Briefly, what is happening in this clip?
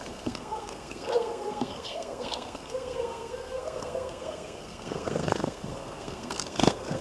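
Birds at a feeder: irregular pecking and tapping on the feeder, with short high chirps between the taps.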